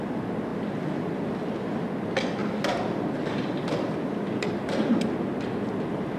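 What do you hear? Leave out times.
Sharp irregular clicks and knocks of wooden chess pieces being set down and a chess clock being pressed during a fast blitz game, over a steady murmur of room noise.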